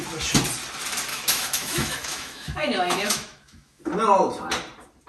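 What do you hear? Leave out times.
Indistinct voices with scattered knocks and clunks from handling a newly unpacked French-door refrigerator, its doors and drawers opened and shut.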